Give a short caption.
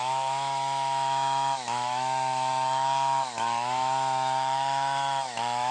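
Stihl two-stroke chainsaw running at high revs as it cuts through logs.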